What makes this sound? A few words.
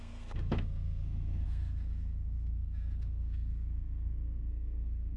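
car engine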